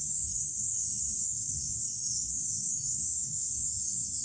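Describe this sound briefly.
Cicadas singing.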